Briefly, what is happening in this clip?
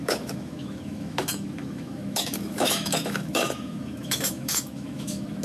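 Metal clanking and clattering as restaurant charcoal burner pots and grill rings are handled with tongs and set down, in many irregular sharp clanks over a steady low hum.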